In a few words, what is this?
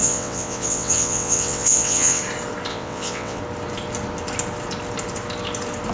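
kitten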